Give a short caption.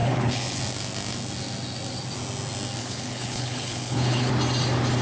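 AC TIG welding arc on aluminium, buzzing steadily with a hissing edge.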